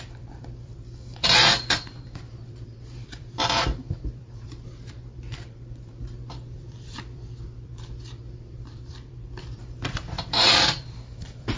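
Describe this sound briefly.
Donruss baseball trading cards being handled: cards slide and rub against each other in four short rasping swishes, with small clicks between, over a low steady hum.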